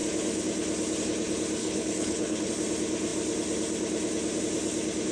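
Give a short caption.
A 1988 Emglo twin-head electric air compressor runs steadily under load with a rapid piston beat. Its pump is still charging the tank toward its cut-out pressure of about 120 psi.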